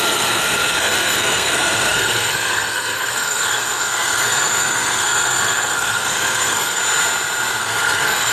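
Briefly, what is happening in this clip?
JetCat model turbojet engine running steadily at about 85,000 rpm: a loud rushing hiss with a high whine on top, its pitch wavering slightly.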